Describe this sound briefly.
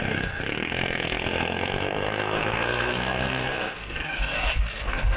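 Engine of a TPC 450 three-wheeler revving.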